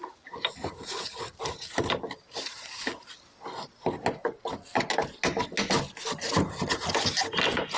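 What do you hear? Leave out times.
Irregular scraping, rubbing and clicking of a screwdriver, metal bracket and plastic fuel filter as a Volkswagen Golf Mk5 fuel filter is unscrewed and worked loose.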